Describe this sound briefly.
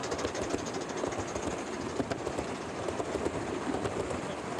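Gauge 1 model train running past, its wheels clicking rapidly over the rail joints. The sound fades as the train draws away.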